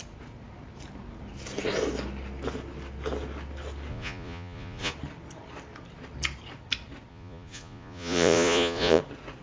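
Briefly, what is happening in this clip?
Close-miked eating of ripe seedless watermelon: juicy, crunchy bites and chewing.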